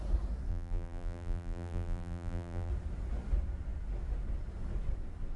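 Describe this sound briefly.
Narrow-gauge passenger train running along the track, heard from aboard a car: a steady, loud low rumble of wheels on rails.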